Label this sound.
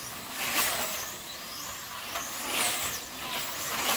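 slot car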